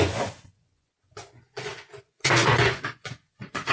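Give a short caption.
Rustling and rubbing of things being handled and moved about while tidying, in irregular short bursts with a few sharper knocks between them.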